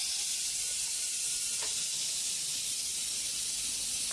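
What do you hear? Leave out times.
A steady, high-pitched chorus of insects droning in the surrounding forest, its level stepping up and down a few times.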